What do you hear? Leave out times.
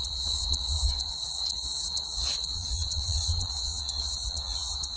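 Outdoor ambience.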